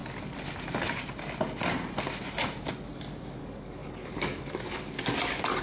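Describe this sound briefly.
Packaging being handled: bubble wrap crinkling and the shaver's box and tray shifting, giving irregular crackles and light knocks in scattered clusters.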